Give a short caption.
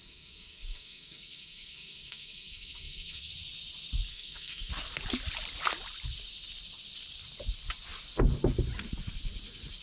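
A steady high-pitched drone.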